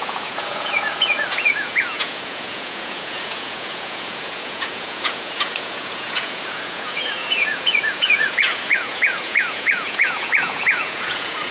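A small bird singing: a short run of quick downslurred whistles, then near the end a louder series of about eight downslurred notes at roughly three a second, with a few scattered chirps and clicks in between.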